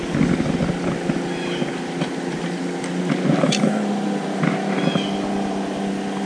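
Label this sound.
motorboat engine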